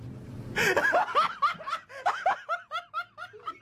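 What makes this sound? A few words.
laughter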